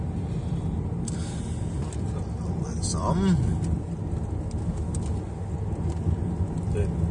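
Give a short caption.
Steady low rumble of a car's engine and tyres on the road, heard from inside the moving car's cabin. Faint voices talking come and go.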